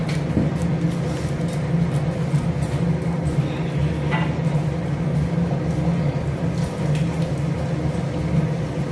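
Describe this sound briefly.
A steady low hum, with soft squishing and a few light taps as hands press a wet shredded-vegetable mixture into balls against a steel bowl.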